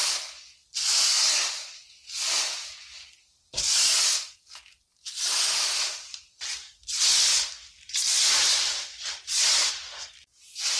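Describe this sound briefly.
Repeated scraping strokes.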